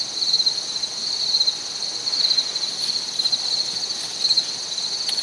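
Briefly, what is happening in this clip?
Crickets chirping in a steady chorus, a constant high pulsing trill, with a few faint brief clicks and rustles over it.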